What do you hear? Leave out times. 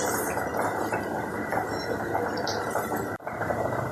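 Milk cooking down over a high flame in a black kadai: a steady low hiss with faint bubbling, and a few short scrapes of a wooden spatula stirring it against the pan.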